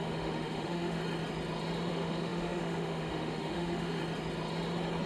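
A steady low hum, unchanging in pitch, over a faint even hiss.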